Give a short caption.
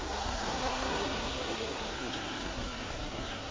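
Riding an e-bike in the rain: wind rumble on the microphone over a steady hiss of tyres on a wet road.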